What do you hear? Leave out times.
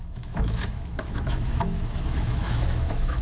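Cardboard box being opened by hand: the lid sliding and rubbing against the box, with scattered light knocks and rustles.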